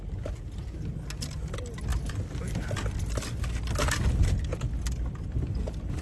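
Car crawling over a loose, rocky dirt road: a steady low rumble of engine and tyres with irregular crunches and knocks as stones shift under the tyres and the car jolts over rocks, busiest about three and a half seconds in.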